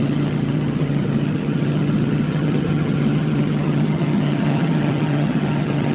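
A 1968 Quincy Model 230 twin-cylinder, single-stage air compressor, belt-driven by a 1946 7.5 hp Wagner repulsion-start induction-run motor, running steadily under load while pumping up its tank. It makes an even, loud hum with a fast pulsing beat.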